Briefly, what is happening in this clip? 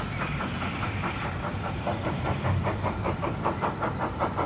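GWR Collett 0-6-0 steam locomotive No. 3205 working a train toward the listener, its exhaust beating in a quick, even rhythm over a steady rumble.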